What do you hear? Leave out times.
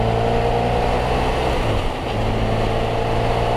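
Motorcycle engine running on the road under heavy wind rush on the microphone; the engine note climbs as the bike gathers speed.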